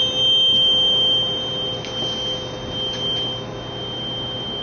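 Struck tuning fork ringing over the mouth of a water-filled resonance tube. It holds one steady pure tone with a fainter high overtone above it, fading slowly, while the water column is lowered to find where the tube resonates.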